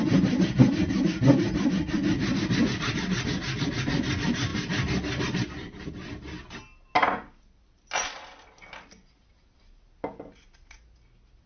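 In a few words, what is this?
drill press, hand saw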